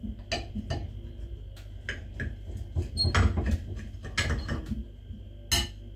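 Knife and fork clinking and scraping against a ceramic platter while cutting into a hamburger steak. The taps come at irregular intervals, and the loudest is about three and a half seconds in.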